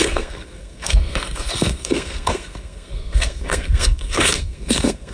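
Fluffy slime being stretched, folded and squeezed by hand, giving irregular small clicks and pops.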